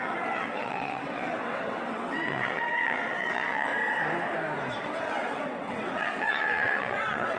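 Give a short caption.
Gamecocks crowing several times over the steady din of a large crowd of men talking.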